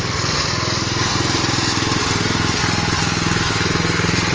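Small petrol engine of a portable concrete mixer running steadily, turning the drum.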